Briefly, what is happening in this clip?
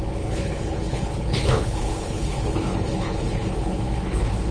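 Steady hum of a Siemens C651 train car's onboard equipment at a station stop.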